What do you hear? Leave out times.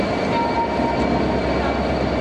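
Class 67 diesel locomotive's two-stroke V12 engine running steadily as the loco-hauled Pullman train pulls out of the station.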